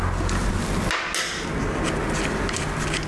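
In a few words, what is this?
carburettor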